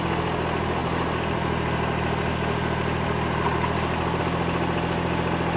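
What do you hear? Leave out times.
Kubota BX25D subcompact tractor's three-cylinder diesel engine running steadily while its backhoe digs out a stump.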